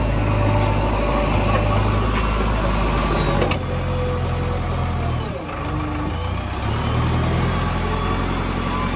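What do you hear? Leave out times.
JCB 3DX backhoe loader's diesel engine running as it works.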